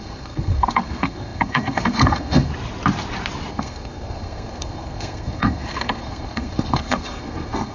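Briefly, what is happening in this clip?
Needle-nose pliers and hands working on an old coffee grinder's wooden base and metal parts: irregular clicks, knocks and scrapes.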